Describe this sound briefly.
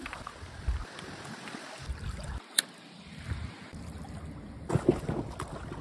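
Wind buffeting the microphone in uneven gusts.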